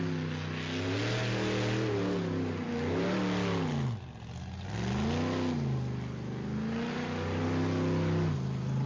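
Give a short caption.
Monster truck engine revving hard, its pitch rising and falling over and over as the throttle is worked.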